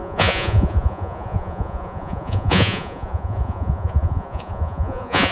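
Pneumatic nail gun firing three times into wooden door trim, each shot a sharp crack with a brief hiss of exhaust air, spaced a couple of seconds apart.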